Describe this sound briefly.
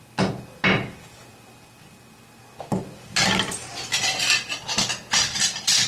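Hand tools and metal hardware being handled: a few separate sharp knocks and clinks.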